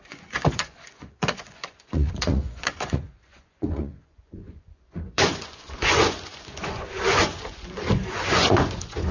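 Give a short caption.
Irregular knocks and thuds of footsteps and handled lumber on a plywood subfloor.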